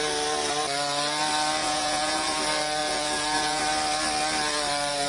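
An engine running steadily at high revs, a mechanical drone whose pitch shifts slightly about a second in, from machinery clearing fallen trees and landslide debris.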